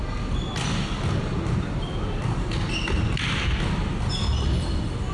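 Volleyball gym sounds echoing in a large hall: a few sharp ball impacts on the hardwood court, the loudest about halfway through, with brief sneaker squeaks and distant players' voices.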